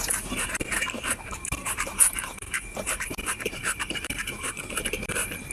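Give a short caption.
Close-miked eating by hand: rice and fish curry being chewed, with many small wet clicks of fingers kneading rice into curry on a plate.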